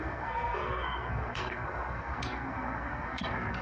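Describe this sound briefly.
Eating by hand at a table: scattered light clicks and taps of fingers and food against plates as rice, fish and crab are picked apart.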